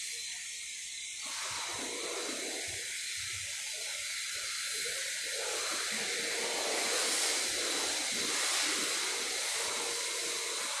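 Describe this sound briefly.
Steady hiss of a water jet from a spray nozzle rinsing foamy wheel cleaner off a car's alloy rim and tyre.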